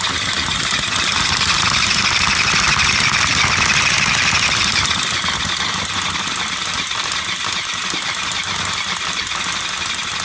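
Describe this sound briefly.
Battery-powered TOMY Trackmaster toy train engines running on plastic track, their small motors and gearboxes whirring steadily as the two engines push head to head against each other.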